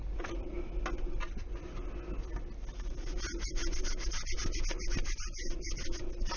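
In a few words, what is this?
cloth rubbing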